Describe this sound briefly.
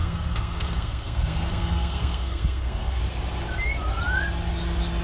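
A steady low hum that drops out briefly a few times.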